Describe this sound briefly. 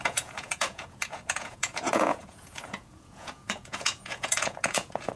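Irregular small metallic clicks and taps as bolts are fitted by hand through a wheelchair's metal armrest frame into a padded armrest.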